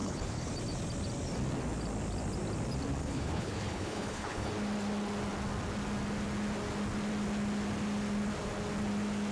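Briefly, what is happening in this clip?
Radio-controlled model airplane's motor and propeller heard from an onboard camera, running at high power under heavy wind rush.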